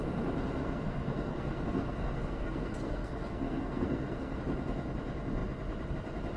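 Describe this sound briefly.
Electric train running at speed, heard from inside the rear cab: a steady rumble of wheels on the rails with constant whining tones over it.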